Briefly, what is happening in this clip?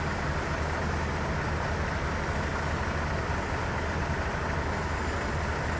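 Heavy diesel engines of truck-mounted cranes idling steadily: a constant low hum with a rough mechanical haze over it.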